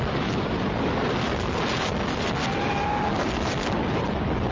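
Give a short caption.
Loud, continuous rumbling noise from controlled building demolitions, concrete structures collapsing with wind buffeting the microphone. The sound changes abruptly several times as one demolition gives way to another.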